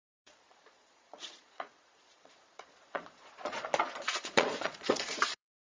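Shoes and a soccer ball knocking on wooden deck boards: a few scattered taps, then a quick, louder run of taps, scuffs and steps in the last two seconds, cutting off suddenly.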